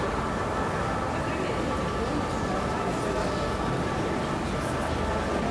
Rue Roger Verlomme, Paris, France - AMB PARIS EVENING RUE ROGER VERLOMME MS SCHOEPS MATRICED
This is a recording of a small cobbled street in the 3th Paris district during evening. I used Schoeps MS microphones (CMC5 - MK4 - MK8).
Île-de-France, France métropolitaine, France, 22 February 2022